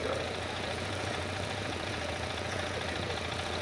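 Steady low hum and background noise picked up through the stage microphone and public-address system during a pause in speech; an even drone with no changes.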